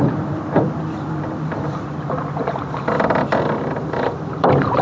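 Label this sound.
canoe paddle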